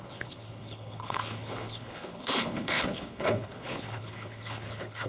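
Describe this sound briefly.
Ratcheting spanner working the nut of an anti-roll bar drop link: scattered ratchet clicks and a few sharper metallic clanks.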